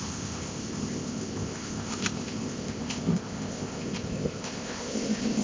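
Low steady drone of an engine running in the background, under even outdoor noise, with a couple of faint clicks; the sound cuts out for a moment near the end.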